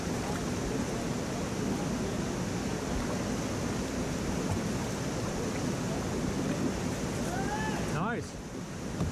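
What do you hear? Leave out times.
Steady, loud rush of whitewater pouring over a seven-foot river falls and churning through the rapid right beside the kayak.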